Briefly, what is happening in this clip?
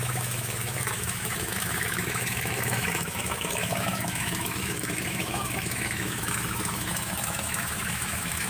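A stream of running water pouring and splashing steadily onto the wet concrete floor of a shallow fish tank as it is rinsed out.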